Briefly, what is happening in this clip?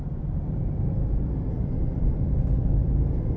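Diesel engine and ZF EcoLife automatic gearbox of a MAN Lion's City G articulated bus running under way, with a steady low rumble and engine pitch rising and falling as it speeds up and changes gear.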